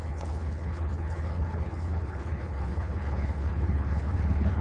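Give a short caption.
Norfolk Southern diesel freight locomotive approaching, its engine drone growing steadily louder as it nears.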